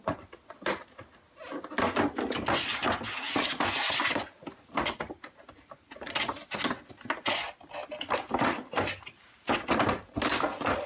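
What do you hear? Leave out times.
Cardboard window box and hard plastic display case being handled and slid apart: rubbing and scraping of cardboard against plastic, broken by many small clicks and taps, with a few longer scraping stretches and short pauses.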